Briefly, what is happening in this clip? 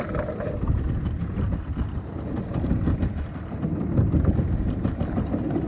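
Wind buffeting the microphone on a small open fishing boat at sea: a loud, uneven low rumble, with a few brief louder moments.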